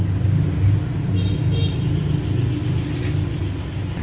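Steady low mechanical rumble, with two faint short high squeaks about one and a half seconds in.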